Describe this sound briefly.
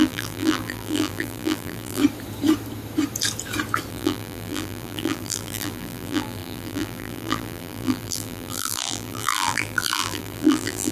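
A person chewing fried chicken and rice close to the microphone.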